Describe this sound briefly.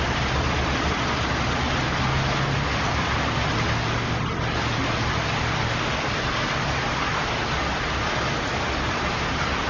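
Rainwater gushing from a downspout onto asphalt roof shingles in heavy rain: a steady rushing, splashing noise.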